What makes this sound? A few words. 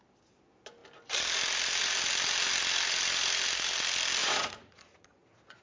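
power ratchet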